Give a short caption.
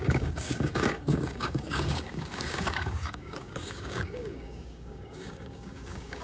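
Blister-carded Hot Wheels cars clacking and rustling as a hand flips through them in a cardboard shipping case.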